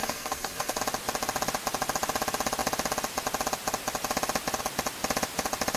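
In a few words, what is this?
paintball marker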